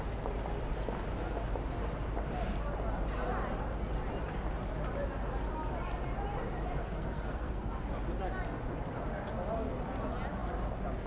St. Ann's Square, Manchester - Visiting German Christmas Market
Walking around the German Christmas market in Manchester. Voices, buskers playing Christmas Carols...